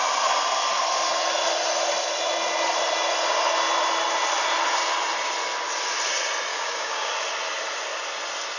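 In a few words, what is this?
model helicopter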